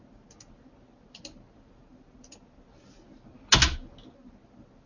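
Soft clicking at a computer while posting a link in a chat: three faint quick double clicks about a second apart, then one much louder short thump about three and a half seconds in.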